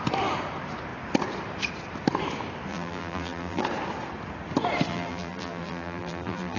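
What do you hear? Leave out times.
Tennis rally.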